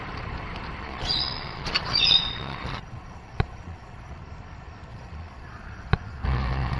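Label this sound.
bird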